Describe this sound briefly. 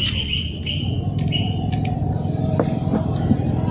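Small birds chirping, with short rising calls, over a steady low rumble.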